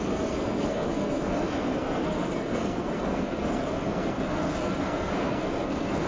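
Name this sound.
metro train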